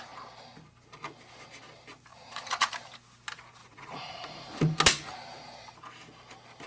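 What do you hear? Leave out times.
Hand staple gun driving staples into the wooden radio cabinet to fasten the antenna wire.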